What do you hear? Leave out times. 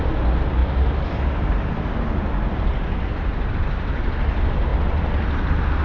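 Busy city road traffic.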